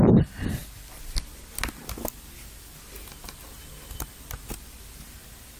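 A short muffled burst of sound at the very start, then a few faint, sharp clicks scattered over the next few seconds, like computer mouse clicks, over a low steady hum.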